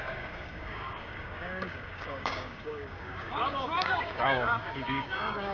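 Softball bat hitting a pitched softball: a single sharp crack about two seconds in, followed by several people shouting.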